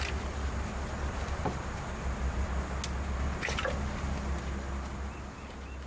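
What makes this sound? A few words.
distributor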